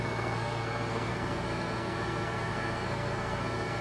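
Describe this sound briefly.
Deutz DX 4.50 tractor's air-cooled four-cylinder diesel engine running at a steady speed, driving the hydraulics of a timber crane.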